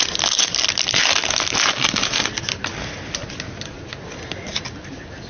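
Foil wrapper of a Panini Phoenix football card pack crinkling as it is opened by hand, a dense crackle for about three seconds. It then dies down to a few faint ticks as the cards are handled.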